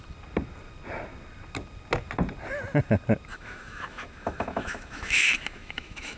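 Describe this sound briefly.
Scattered knocks, rubs and scrapes of handling and movement.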